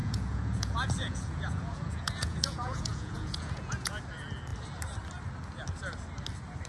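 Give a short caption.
Outdoor beach volleyball sounds: distant voices of players on the courts and a steady low rumble, with scattered sharp knocks.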